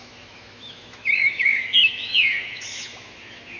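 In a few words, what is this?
bird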